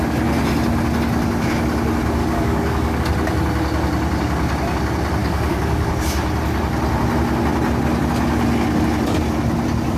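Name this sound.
truck engine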